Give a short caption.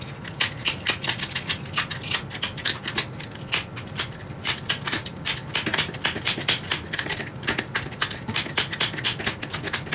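A small blade scraping and picking at the edge of a sheet of sandpaper in many short, irregular scratchy strokes.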